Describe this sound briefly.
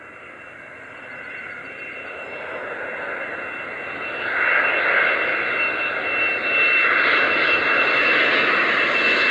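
Boeing 737-400 airliner's CFM56 turbofan engines on landing approach, passing low overhead.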